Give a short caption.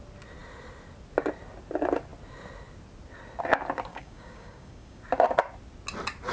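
Sharp plastic clicks and small clinks of AA batteries being handled and fitted into a toy quadcopter's handheld radio transmitter.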